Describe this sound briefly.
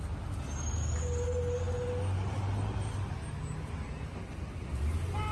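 Busy city street traffic: cars and trucks driving past with a steady low rumble. A short car horn toot sounds late on.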